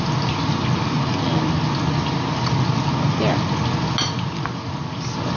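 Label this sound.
spoon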